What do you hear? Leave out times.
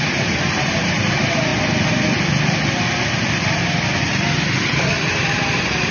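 Steady rushing hiss of flowing river water, with faint voices in it.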